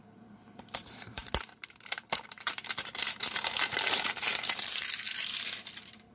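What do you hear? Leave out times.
Packaging of a baseball card hanger box being torn open: a few sharp clicks and snaps.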